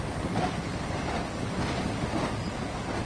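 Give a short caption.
15-inch gauge passenger train running through a tunnel, heard from an open-sided carriage: a steady rumble of wheels on rails with rail-joint clicks and a faint wheel squeal now and then.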